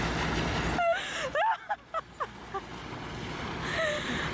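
Pool water splashing hard as people throw sprays of water at each other, with a loud rush that stops abruptly about a second in. After that come short, high shouts and whoops from the splashers over continued splashing.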